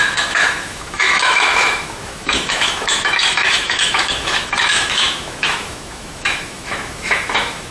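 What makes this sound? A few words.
clamps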